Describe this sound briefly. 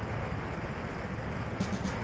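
Steady, dense din of an indoor go-kart hall, with karts running and voices mixed in.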